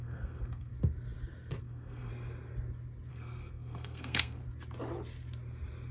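Small paper-crafting handling sounds: light clicks and taps of metal tweezers and a glue pen against cardstock and a cutting mat, with soft rustles of paper. A low knock comes about half a second in and the sharpest click about four seconds in, over a steady low hum.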